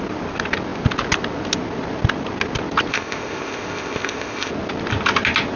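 Scattered sharp plastic clicks from a mechanical keyboard as keycaps are pulled off and round replacement keycaps are pressed onto the switches, with a couple of dull knocks and a quicker run of clicks near the end.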